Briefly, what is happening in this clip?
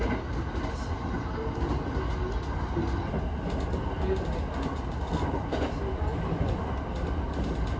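Passenger train running on the rails.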